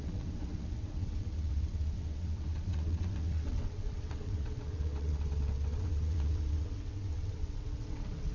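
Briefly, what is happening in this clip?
Vintage Unilift elevator running: a steady low rumble with a hum from the drive, and a few light clicks.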